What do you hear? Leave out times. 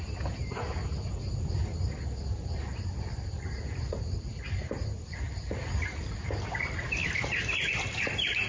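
Birds chirping and calling over a steady low outdoor rumble.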